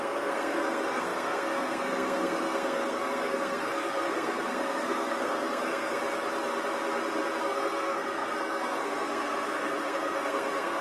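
Wood lathe running steadily while a hand-held turning tool cuts a spinning brass rod, a continuous scraping of the tool on the brass over the machine's steady running noise.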